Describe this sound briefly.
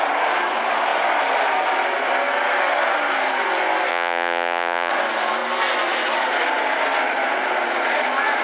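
360 sprint cars' V8 engines racing on a dirt oval: several engines are heard together, their pitch repeatedly falling and rising again as the cars lift off and get back on the throttle through the turns.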